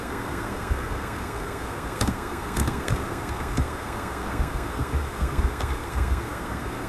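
A few scattered computer keyboard keystrokes, sharp single clicks a second or more apart, over a steady low background hum.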